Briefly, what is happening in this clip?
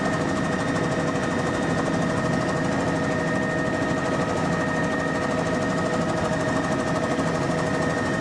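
Helicopter in flight heard from inside the cabin: steady, loud rotor and engine noise with several steady whining tones running through it.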